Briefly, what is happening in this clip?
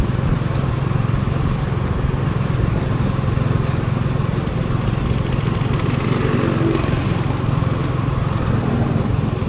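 Motorcycle engine running steadily while being ridden, its low hum unbroken throughout.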